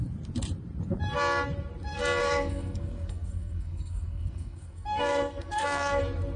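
Approaching diesel locomotive's multi-chime air horn sounding four blasts in two pairs, each a short blast then a longer one: the first pair about one and a half seconds in, the second pair about five seconds in.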